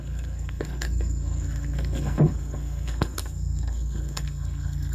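Steady high-pitched insect chorus, with a low hum beneath and scattered clicks and knocks, the loudest a single thump about two and a half seconds in.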